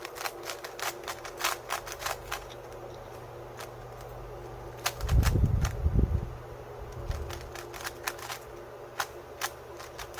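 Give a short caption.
Plastic 3×3 puzzle cube being turned by hand: quick runs of sharp clicks and clacks as the layers snap round.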